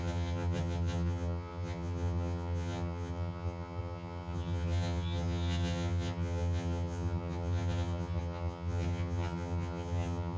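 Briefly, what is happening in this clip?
Road bike rolling along a lane at cycling speed, heard from a bike-mounted action camera: a steady wind rumble on the microphone over tyre noise from the road surface, with many small rattling clicks.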